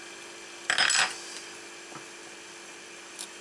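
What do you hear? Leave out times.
Small metal tools clicking and clinking against a small metal tin and the bench at scattered intervals, a dozen or so light taps and scrapes during careful hand soldering work. A faint steady hum sits underneath.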